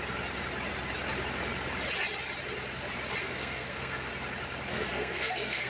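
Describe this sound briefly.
Mahindra 575 DI tractor's diesel engine running steadily under load, powering a paddy thresher as bundles of rice stalks are fed into its drum. A brief rushing hiss of threshed straw breaks through now and then.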